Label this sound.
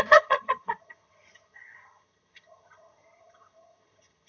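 laughter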